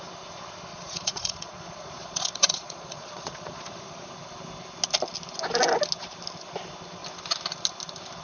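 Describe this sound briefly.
Scattered light metallic clicks, clinks and scrapes of small parts and tools being handled, coming irregularly in short bursts.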